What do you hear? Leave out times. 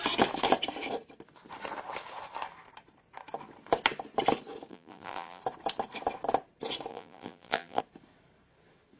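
Hard plastic and cable being handled and knocked on a wooden surface as a motion-sensor alarm unit and its power-adapter lead are unpacked and set down, in irregular bursts of clattering and rustling with pauses.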